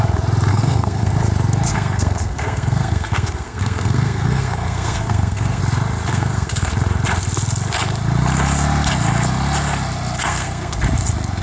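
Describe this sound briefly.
Dirt bike engine pulling away and riding off along a dirt trail. The revs rise and fall with the throttle, and the engine grows fainter as it goes.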